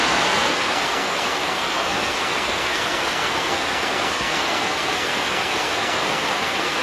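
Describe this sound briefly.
Small mountain stream rushing steadily down rocky cascades and over a little waterfall.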